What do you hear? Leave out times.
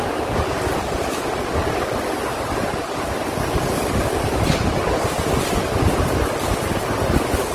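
Steady low rumbling noise, like air moving over the microphone, with a few faint clicks.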